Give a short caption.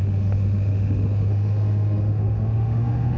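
Motorcycle engine running at cruising speed with wind rush, its pitch drifting slowly up and down.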